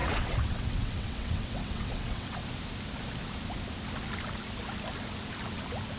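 A boot splashes in shallow lake water near the start as a wader steps, then steady lapping of water along the shore over a low rumble.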